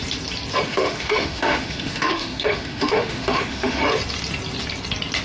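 Garlic sizzling in hot cooking oil in a pot, stirred with a metal spoon that scrapes and knocks against the pot in about a dozen quick strokes, easing off near the end.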